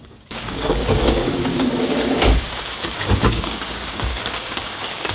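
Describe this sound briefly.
Steady rain falling, with scattered drips and taps.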